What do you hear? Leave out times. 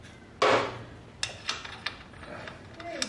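Small metal clicks and taps as nuts are fitted by hand onto the bolts of a motorcycle's rear suspension linkage (dog bones).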